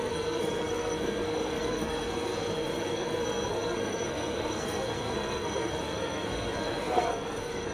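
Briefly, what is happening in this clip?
Steady machine hum from a running ultrasonic welding machine, with a constant mid-pitched tone over a noisy drone.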